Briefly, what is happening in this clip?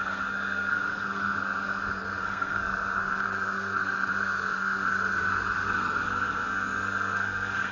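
Snowmobile engine running steadily at cruising speed, a constant droning whine with no change in pitch, heard from aboard the moving sled.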